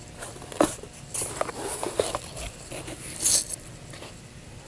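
Cardboard shipping box being handled and opened: a series of irregular rustles and scrapes of the flaps and packaging, the loudest about three and a half seconds in.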